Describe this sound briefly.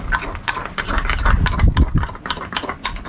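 Metal spoon scraping and clinking inside a wooden mortar as mashed garlic is scooped out, a run of quick irregular clicks and scrapes.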